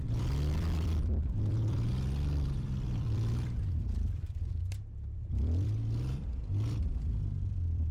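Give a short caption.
Toyota 4x4 truck's engine heard from inside the cab, revving up and falling back again and again as it drives through snow.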